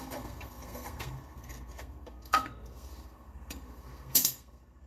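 Metal hand tools and loose nuts clinking: a few light clicks, then two sharp metallic clinks about two seconds apart, the first ringing briefly.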